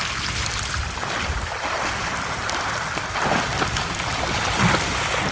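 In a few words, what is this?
waves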